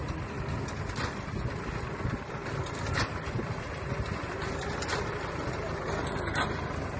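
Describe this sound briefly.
Tractor engine running steadily while driving a tractor-mounted reaper binder that is cutting wheat.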